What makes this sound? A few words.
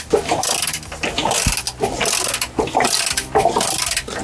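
ratchet wrench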